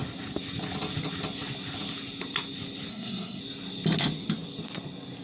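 Rolling pin rolling out a stuffed potato paratha on a stone rolling board: a soft, even rubbing, with a few light clicks and a couple of sharp knocks about three and a half seconds in.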